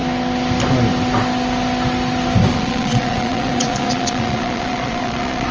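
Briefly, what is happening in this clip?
Steady machine hum with a low tone, broken by a few sharp clicks and knocks of metal parts being handled.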